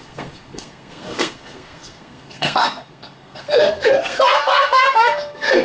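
A man gagging and retching after eating blue 'zombie ramen': quiet at first, then a sharp heave about two and a half seconds in and a run of choppy, strained vocal retches from about four seconds.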